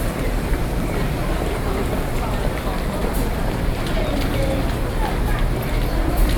Taipei Main Station, Zhongzheng District, Taipei City - in the MRT Station
Taipei City, Taiwan, 4 November 2012